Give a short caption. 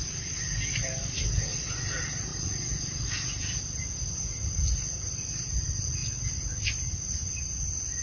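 Steady high-pitched drone of insects in two even pitches, over a low rumble, with a few faint chirps and clicks.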